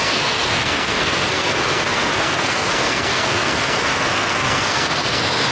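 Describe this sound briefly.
Whitewater rushing and foaming below a footbridge: a loud, steady roar of water.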